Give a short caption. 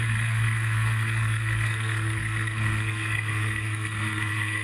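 Model airplane's motor and propeller running steadily at cruising power, heard close up from the plane's onboard camera as a loud, even drone.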